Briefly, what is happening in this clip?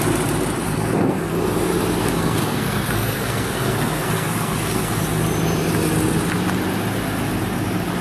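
V8 muscle car engines revving and accelerating away one after another.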